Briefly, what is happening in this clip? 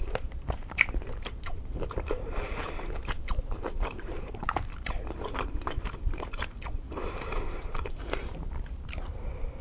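A person chewing cooked jumbo shrimp with the mouth close to the mic: soft wet mouth noises and irregular sharp clicks.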